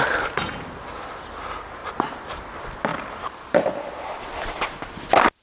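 Padel rally: sharp pops of the ball off the rackets and its bounces on the court, about half a dozen spread over a few seconds. The near player's Cork Light III foam-core racket gives the loudest hit, just after five seconds in.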